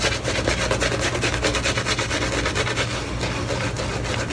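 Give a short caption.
Shaving brush scrubbing shaving soap lather over a face, the bristles making a faint, continuous rapid brushing as the lather is built up on the skin.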